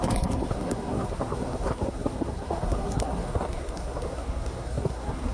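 Wind buffeting the microphone of a camera carried on a moving bicycle, a steady low rumble with scattered clicks and rattles; a louder knock comes just under half a second in.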